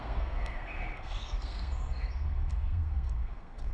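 Outdoor ambience: birds chirping a few times, over a loud, uneven low rumble.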